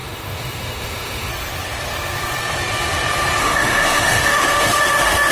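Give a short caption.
JR Freight electric locomotive approaching and passing at the head of a container train, growing steadily louder, with a high whine of several steady tones over the noise of the train.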